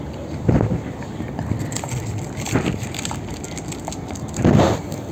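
German Shepherd snapping up food and chewing: a sharp snap of the jaws, another crunch just under a second later, faint scattered clicks, then the loudest crunch near the end.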